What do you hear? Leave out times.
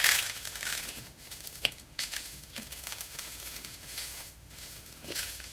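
Crushed glass being shaken from a glass jar onto a glue-coated surface and into a cardboard box.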